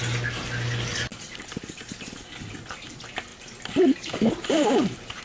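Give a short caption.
Maine Coon kitten meowing.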